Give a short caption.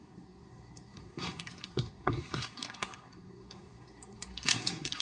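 A knife slicing through a block of Colby Jack cheese and knocking down onto a bamboo cutting board: a few scattered clicks and knocks.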